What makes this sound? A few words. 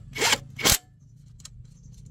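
rooster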